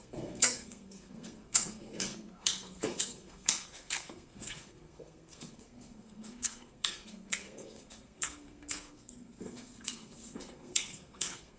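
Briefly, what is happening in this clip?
Close-miked eating: a person chewing fried fish and rice.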